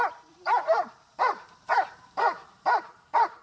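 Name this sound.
dog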